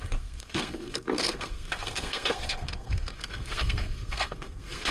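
Camping gear being handled and unpacked: an irregular string of small clicks, knocks and rustles.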